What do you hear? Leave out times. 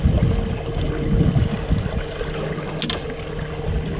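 River water lapping against an aluminum boat hull, with wind buffeting the microphone and a steady low hum underneath.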